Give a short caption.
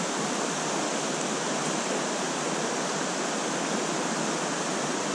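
Steady rush of flowing stream water running over a riffle.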